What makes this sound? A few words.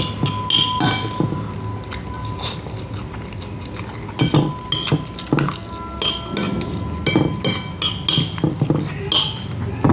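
cutlery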